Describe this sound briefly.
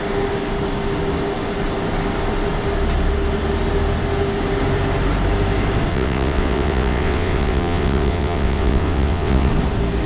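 Inside a moving London double-decker bus.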